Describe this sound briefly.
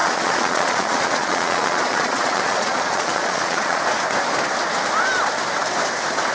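Heavy hailstorm.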